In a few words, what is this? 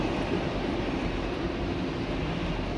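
freight train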